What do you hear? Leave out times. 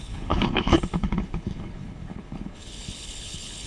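Small electric motors and gears of a student-built assembly-line robot with a claw, made from perforated metal kit parts, running.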